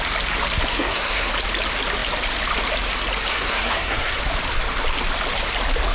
中路坑溪, 埔里鎮桃米里 - Stream
Stream
Binaural recordings
Sony PCM D100+ Soundman OKM II